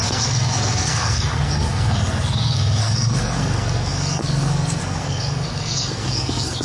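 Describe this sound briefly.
Small birds chirping in short repeated high calls that come and go, over a steady low rumble, with a few sharp clicks.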